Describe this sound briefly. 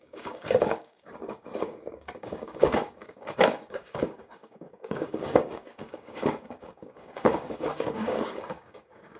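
Cardboard product box being handled and opened: its seal sticker picked and torn.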